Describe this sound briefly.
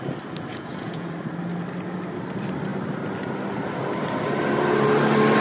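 Light metallic clinks of steel bolts being picked up and set into the holes of a truck differential case's flange.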